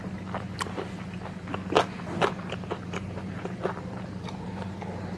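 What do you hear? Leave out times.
Close-up eating sounds: chewing and small mouth clicks.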